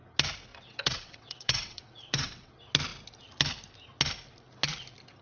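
Club hammer striking a steel cold chisel into a cement-rendered masonry wall, about ten sharp metallic blows at a steady pace of roughly one and a half a second. The wall is being chipped open by hand to make a hole.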